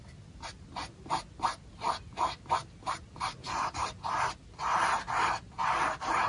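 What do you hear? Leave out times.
Paintbrush strokes back and forth across a canvas, laying on green paint.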